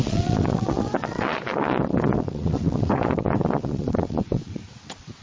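Dry grass crunching and rustling under footsteps and a toddler's plastic ride-on toy, a dense run of irregular crackles.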